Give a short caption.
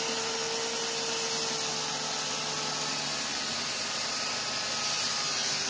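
Corded circular saw ripping a 2x4 lengthwise.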